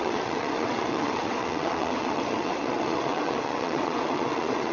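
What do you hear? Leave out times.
Diesel-hauled passenger train of stainless-steel coaches running through a station at speed without stopping. A low hum builds as it approaches.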